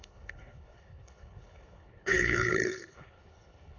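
A man's loud, deep burp, about two and a quarter seconds in, lasting under a second.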